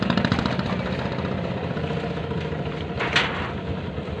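Boat engine running steadily with a fast, even beat, and one sharp crack about three seconds in.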